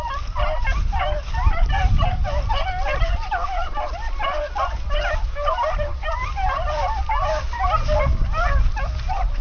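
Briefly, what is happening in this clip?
A pack of beagles baying in full cry, many hound voices overlapping continuously, as they run a rabbit's track.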